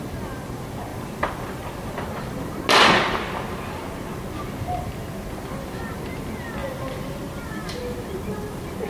Fanshucuo, Shuilin Township - Firecrackers
Firecrackers, Small village, Traditional New Year
Zoom H2n MS +XY
Shuilin Township, 雲151鄉道, 9 February 2016